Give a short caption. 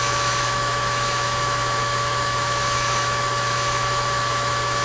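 Steady low electrical hum from the recording setup.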